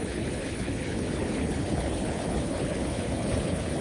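Waterfall and whitewater rapids rushing steadily. The sound drops out for a split second near the end.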